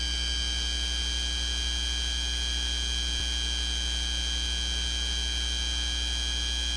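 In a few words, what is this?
electrical hum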